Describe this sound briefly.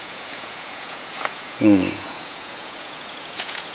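Steady high-pitched insect chorus in the forest canopy.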